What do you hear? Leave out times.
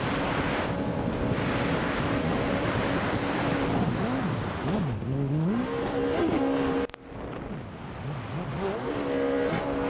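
Racing outboard engine of a tunnel-hull race boat running hard, with wind and water rushing past. Its pitch holds steady for a long stretch.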